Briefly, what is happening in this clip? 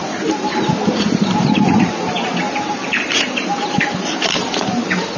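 Leafy twigs of a bonsai rustling and clicking as they are handled by hand.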